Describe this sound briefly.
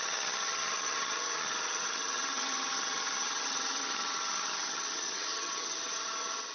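Paint spray gun hissing as a light coat of paint goes onto car bodywork, over a steady machine hum.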